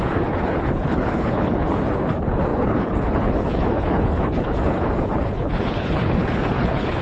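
Strong wind buffeting the microphone: a loud, steady rumble and rush.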